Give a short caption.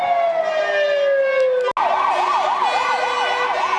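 Fire-service emergency sirens in city traffic.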